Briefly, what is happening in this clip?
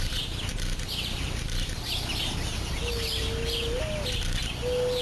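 Muscovy ducklings peeping: many short, high peeps overlapping throughout.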